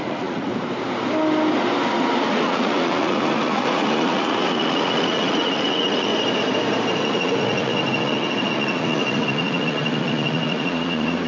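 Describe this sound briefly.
LNER InterCity 225 train of Mk4 coaches rolling slowly through the station.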